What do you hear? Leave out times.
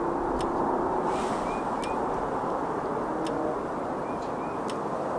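Steady, faint outdoor background noise.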